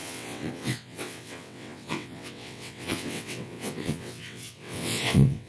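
A large cardboard box being unpacked: cardboard flaps and packing rustling, scraping and knocking in short clicks, then a heavier low thump near the end as the box is tipped over.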